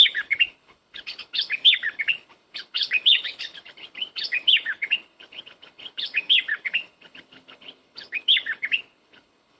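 A merbah lekir bulbul singing. It repeats a short, quick phrase of downward-sliding whistled notes about six times, roughly every one and a half to two seconds.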